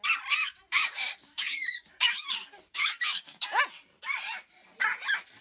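Small fluffy puppy yapping over and over in rapid, high-pitched barks, about two a second, some with a quick upward-then-falling yelp. It is being held in someone's arms while it barks.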